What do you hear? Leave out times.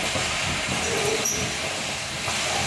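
Automated cooling-plate sorting machinery running: a steady hiss of compressed air from its pneumatic grippers and vacuum nozzles, with scattered light clicks of the moving parts.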